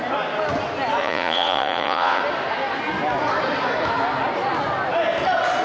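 Basketball bouncing on a hardwood gym floor during a game, under constant talk and calls from players and spectators in an echoing gym. A brief high squeak comes about one and a half seconds in.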